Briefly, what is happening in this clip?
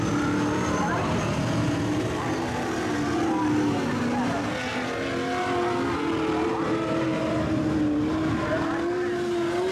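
AMCA modified sedans racing on a dirt speedway oval, several engines running hard, their pitch rising and falling as the cars accelerate down the straights and back off into the turns.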